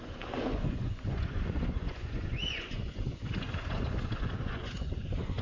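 Wind buffeting a point-of-view camera's microphone over the low rumble and rattle of a mountain bike rolling fast over a packed-dirt trail, with a brief high squeal about two and a half seconds in.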